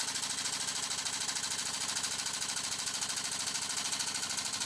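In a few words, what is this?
power tool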